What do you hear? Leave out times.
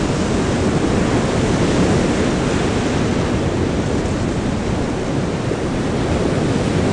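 Ocean surf washing onto a beach.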